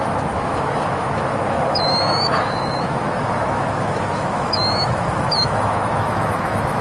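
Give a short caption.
Steady low rumble of a distant approaching diesel freight locomotive.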